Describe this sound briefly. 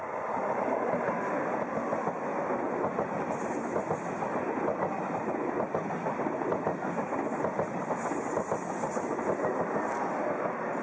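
TGV high-speed electric train rushing past at trackside.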